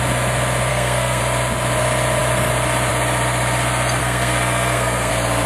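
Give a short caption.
John Deere excavator's diesel engine running steadily.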